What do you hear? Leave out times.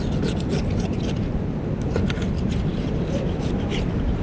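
Knife blade scraping mussel meat out of its shell on a cutting board: a run of short scrapes and clicks of steel on shell.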